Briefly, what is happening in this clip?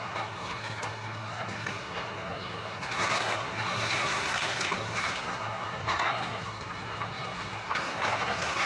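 Wood cracking and splintering in repeated irregular crashes as a Hitachi excavator's grab pulls apart a house's timbers, with the excavator's diesel engine running steadily underneath.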